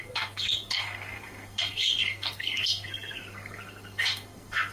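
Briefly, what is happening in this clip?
Budgerigar warbling: a continuous, rapid chatter of short chirps, clicks and squawky notes with a few warbled glides.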